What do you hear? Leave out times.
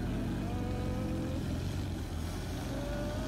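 Short-wheelbase Nissan Patrol off-roader's engine revving hard under load as it climbs a steep, rutted slope.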